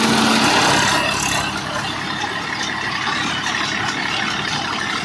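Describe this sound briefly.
Massey Ferguson 241 DI tractor's three-cylinder diesel running under load as it tows a small round baler through straw.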